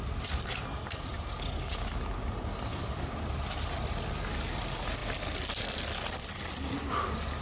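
Steady low outdoor rumble, like background traffic, with a few light clicks about half a second in and a brief rustle with a sharp click later on.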